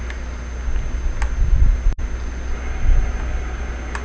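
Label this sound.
computer mouse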